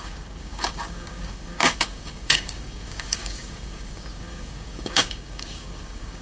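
Plastic DVD case being handled: three sharp snapping clicks, about one and a half seconds in, again shortly after, and about five seconds in, with a few fainter ticks between.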